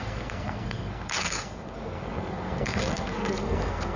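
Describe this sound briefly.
Hands handling and bending a thin black strip, with rustling and small ticks and two short scraping bursts.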